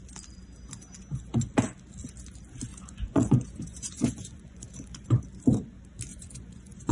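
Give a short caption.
Metal jewelry jingling and clinking as a tangle of chains, wire and a metal earring is handled and pulled apart, with scattered small clicks and light rattles.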